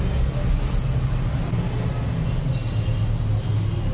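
Steady low rumble of background street noise, like engines of passing traffic.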